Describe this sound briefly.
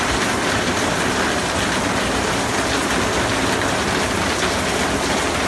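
Steady, even hiss of noise with a faint crackle through it.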